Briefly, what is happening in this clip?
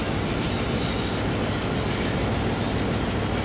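WDM-3 diesel locomotive running under power, heard from its outside walkway: a steady engine drone over the clatter of the train on the rails.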